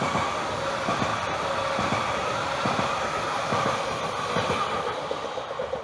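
Electric multiple-unit passenger train passing close by: a steady rolling rumble with a held whine, and wheels clacking over rail joints about once a second. It drops off near the end as the train goes by.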